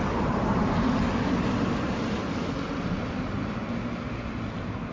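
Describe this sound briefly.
A vehicle passing on a nearby road.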